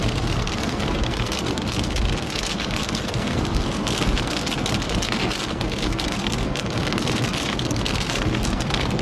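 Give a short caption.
Heavy rain drumming on a moving car's roof and windscreen, heard from inside the car, with steady road and engine noise underneath.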